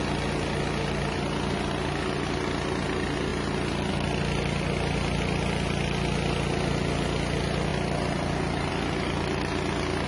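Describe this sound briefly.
Small rice-milling machine running steadily under its 6.5 hp engine: a constant low engine hum with an even hiss over it, no change in speed.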